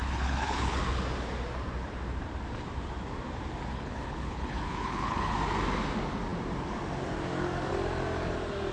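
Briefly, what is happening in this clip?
Road traffic.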